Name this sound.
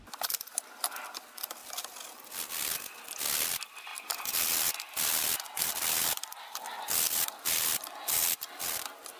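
wire brush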